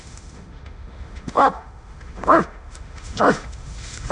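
A dog barking four times, evenly spaced about a second apart, starting about a second in.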